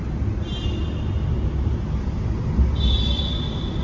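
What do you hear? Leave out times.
Vehicle driving through a road tunnel: a steady, loud low rumble of engine and tyre noise on the road.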